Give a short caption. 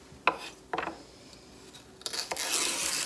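Kitchen knife cutting celery stalks on a wooden cutting board: a handful of sharp knocks of the blade on the board at irregular intervals, with scraping and rustling between them.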